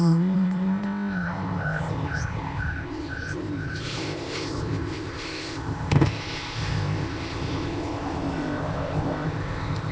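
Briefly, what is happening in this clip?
Federal STH-10 fire siren sounding, a steady multi-toned wail whose pitch slowly drifts downward.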